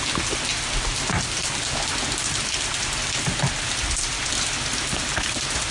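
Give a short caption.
Steady rain falling, an even hiss with many small drop taps and a few sharper taps through it.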